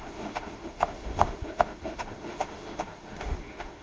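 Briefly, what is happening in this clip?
Chef's knife chopping parsley on a wooden cutting board: irregular knocks of the blade hitting the board.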